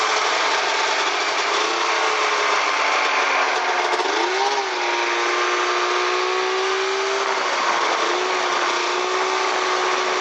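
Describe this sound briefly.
Snow bike's engine running under load through deep snow, its pitch rising and falling as the throttle is worked, over a steady rushing hiss of track and snow.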